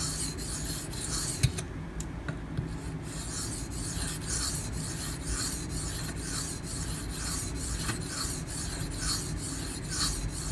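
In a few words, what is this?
knife sharpening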